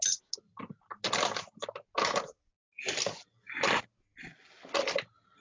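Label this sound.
handling noise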